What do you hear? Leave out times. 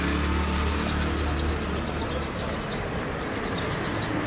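Street traffic: motor vehicles passing close by.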